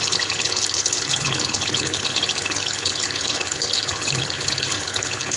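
Aloo baingan curry gently simmering in a non-stick pot on the burner: a faint, steady crackling sizzle.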